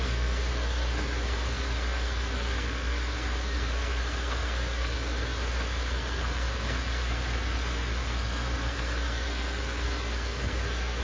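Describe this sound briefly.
Steady hiss over a low hum, the background noise of the recording during a pause with no speech.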